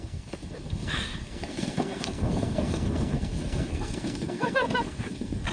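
Low, rough rumbling noise throughout, with short high-pitched wavering shouts from people about a second in, again near the five-second mark, and just before the end.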